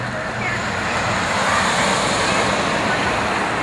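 Steady outdoor background noise, a continuous even wash with a low hum beneath it, cutting in suddenly at the start.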